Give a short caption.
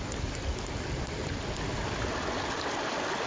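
Wood fire crackling with scattered sharp pops as it burns around a green bamboo cooking tube, over the steady rush of a rocky stream.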